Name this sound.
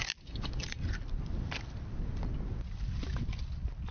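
firewood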